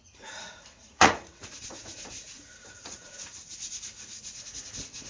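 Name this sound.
cloth rubbing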